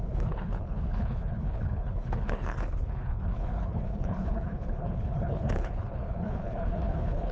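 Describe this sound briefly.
Steady, loud wind and road rumble on a GoPro's microphone while riding a bicycle in city traffic, with cars running alongside and a few faint clicks.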